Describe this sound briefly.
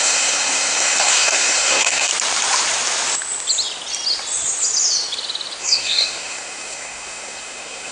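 Steady rain falling on foliage, with scattered sharper drips.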